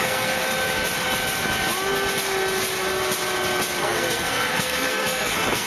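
Noise of a protest crowd, with several long, steady blown tones held over it at different pitches, some sliding slightly.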